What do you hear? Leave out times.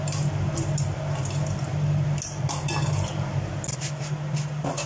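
Raw chicken pieces being put into a dish, with scattered clinks of a utensil against the dish and soft wet handling sounds. A steady low hum runs underneath.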